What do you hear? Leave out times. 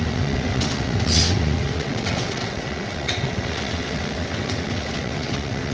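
Double-decker bus in motion, heard from inside the lower deck.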